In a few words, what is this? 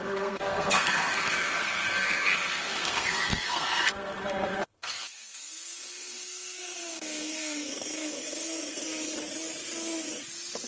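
thickness planer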